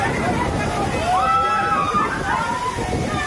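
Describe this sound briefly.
Waterfall pouring steadily onto rock and onto people standing in it, with many overlapping voices of a crowd of bathers calling out over the water.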